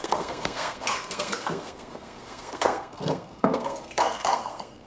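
Raw eggs being knocked and cracked on hard kitchen surfaces, with the crackle of shells breaking open: a run of sharp knocks and crunches, the strongest about a second in and several more past the middle.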